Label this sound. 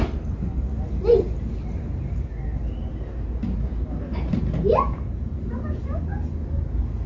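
child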